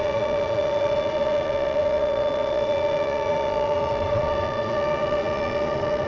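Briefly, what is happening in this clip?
Hummingbird helicopter with a V8 engine, heard from the cockpit in flight: a steady whine of engine and drivetrain, several held tones over a noisy hum, its pitch drifting only slightly.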